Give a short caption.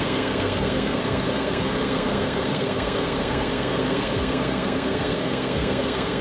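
Puff puff batter deep-frying in hot oil in a deep pot: a steady, loud sizzle with a constant hum running under it.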